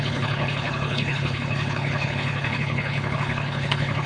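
Steady drone of heavy machinery running, an even hum with no change in pitch or level. Two faint clicks come through it, about a second in and near the end.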